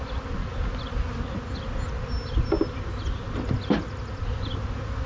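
Honeybees buzzing around an opened hive: a steady hum, with two brief louder sounds about two and a half and three and a half seconds in.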